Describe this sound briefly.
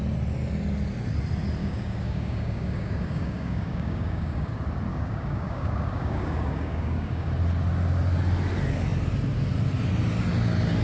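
Road traffic: motor vehicles running steadily along a city street, with several going past one after another.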